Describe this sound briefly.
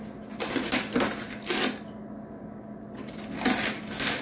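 White cockatoo rustling through and tearing at shredded cardboard in a box, in irregular bursts of crackling and ripping with short pauses between.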